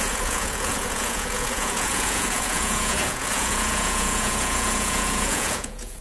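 Jack 20U industrial direct-drive sewing machine running and stitching through a fabric strip. It stops briefly about halfway, then runs louder with a steady motor whine before stopping abruptly about five and a half seconds in.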